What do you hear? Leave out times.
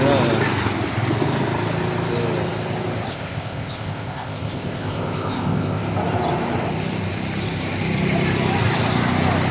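Motor scooter engines running at low speed as scooters ride slowly through floodwater, getting louder as one passes, with people's voices in the background.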